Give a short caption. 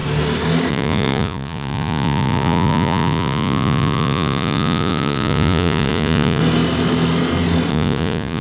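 Motorcycle engine of a motorcycle-and-sidecar tricycle running while under way, its pitch stepping up and down with throttle and gear changes, heard from inside the sidecar.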